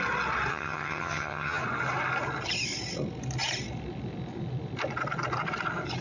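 Radio-controlled truck's motor whining as it drives on asphalt, the pitch sliding down at the start, with a few sharp clicks and ticks later on.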